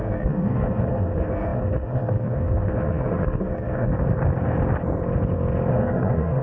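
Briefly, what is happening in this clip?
Motorcycle engine running at highway speed over a steady rush of wind and wet-road noise.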